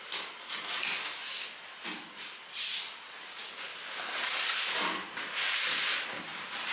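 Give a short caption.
Cardboard shipping box being opened and handled: the flaps and packaging rustle and scrape in irregular bursts.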